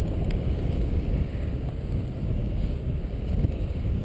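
Wind rushing over the microphone of a camera on a paraglider in flight, heading into a headwind: a steady low rumble.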